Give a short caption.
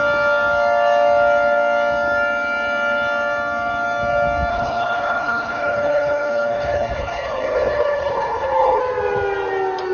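Fire station siren sounding: a loud steady wail that winds down in pitch, rises back up, holds steady again.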